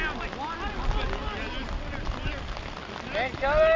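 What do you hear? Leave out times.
Players and onlookers shouting across an outdoor soccer field.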